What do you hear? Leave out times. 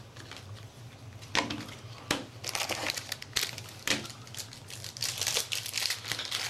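Foil trading-card pack wrappers crinkling as packs are torn open and handled. The crinkling comes in irregular bursts.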